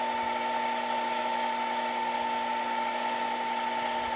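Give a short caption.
Sherline mini lathe running with a steady motor whine while the tool takes a very light turning cut on a lubricated aluminium bar, with a hiss over the whine.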